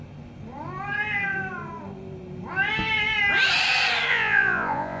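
Domestic cat yowling angrily in a face-off with another cat: a drawn-out, wavering moan about a second in, then a louder, longer yowl that turns harsh and screechy at its peak, with another starting near the end.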